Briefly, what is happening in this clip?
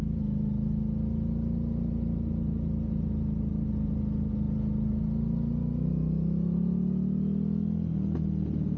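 Aprilia RS660's parallel-twin engine through a Mivv Delta Race exhaust, heard from on the bike while riding at a steady cruise.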